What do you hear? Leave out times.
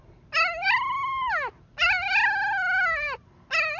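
Husky puppies howling: a string of short, high-pitched howls, the first ones sliding down in pitch, the later ones rising and falling in arches, with brief pauses between them.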